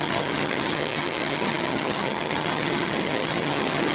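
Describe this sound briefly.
Union Pacific SD70M diesel locomotive running past a grade crossing over a heavy engine drone.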